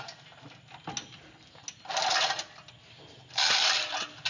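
Chain hoist being worked, its chain rattling and clicking through the block in three short runs after a few scattered metal clicks, the second run the loudest.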